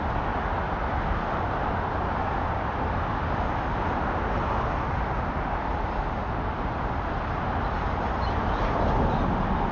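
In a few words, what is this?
road traffic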